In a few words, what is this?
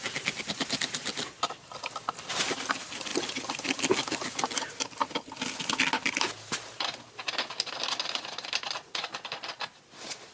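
angle grinder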